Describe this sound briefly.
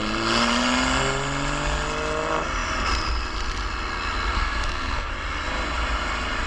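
BMW M2's N55 turbocharged straight-six through a valved stainless-steel exhaust with a catless downpipe, heard close to the tailpipes while driving. The exhaust note climbs in pitch through several pulls and drops back at each gear change.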